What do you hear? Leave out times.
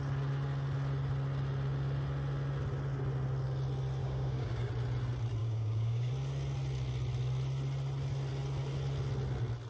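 Snowmobile engine running steadily at low speed while towing snow tubes, heard from on board the sled.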